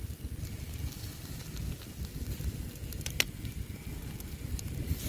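Wood fire burning in an open fire pit, crackling, with a few sharp pops in the middle (the loudest about three and a half seconds in), over a steady low rumble.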